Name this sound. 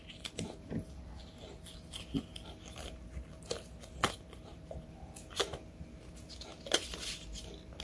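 paper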